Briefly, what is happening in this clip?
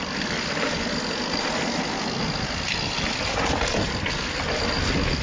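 Yeti SB150 mountain bike ridden on a trail: wind buffeting the camera microphone over rumbling tyre noise and rattles from the bike, with a few sharp knocks.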